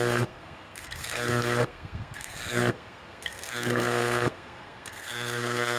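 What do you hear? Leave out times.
High-voltage arcs from a microwave oven transformer's secondary, struck again and again between an electrode and a perforated metal strip, with the current limited by a tap-water ballast resistor in series.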